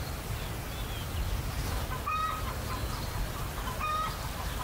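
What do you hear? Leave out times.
Chickens clucking faintly.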